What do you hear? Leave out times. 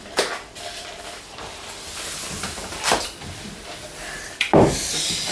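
Food containers being handled on a table: scattered knocks and clunks.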